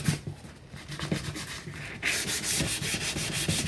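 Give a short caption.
Hand sanding a bare wooden chair frame with sandpaper.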